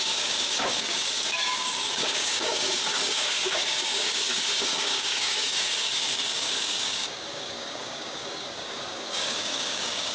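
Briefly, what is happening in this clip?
Steady hiss of multi-jet ring gas burners fed from bottled-gas cylinders, burning under cooking pots.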